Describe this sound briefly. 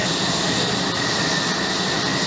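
F-35's Pratt & Whitney F135 jet engine running on the ground: a steady high whine over a rushing hiss.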